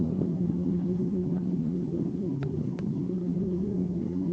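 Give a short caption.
Cabin drone of a high-wing propeller airliner in flight: a steady engine and propeller rumble with a strong constant low hum.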